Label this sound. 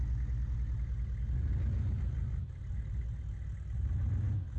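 car engine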